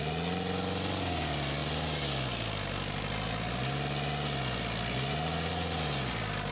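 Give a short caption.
Sonalika DI-750 III tractor's diesel engine working hard, pulling a harrow through sand.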